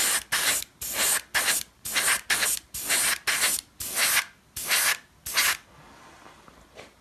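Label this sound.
airbrush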